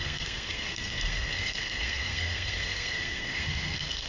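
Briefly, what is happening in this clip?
Underwater sea-bed ambience picked up by a submerged camera: scattered faint clicks and crackles over a low uneven rumble of water moving around the housing.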